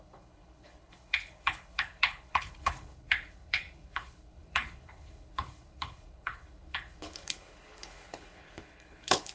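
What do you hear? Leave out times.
Kitchen prep.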